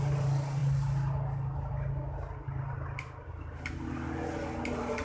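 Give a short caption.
Transformer soldering gun humming with its trigger held while soldering on a circuit board.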